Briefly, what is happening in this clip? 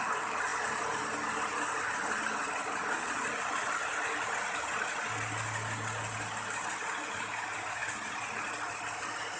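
Industrial faggoting sewing machine running with a steady mechanical hum and whir.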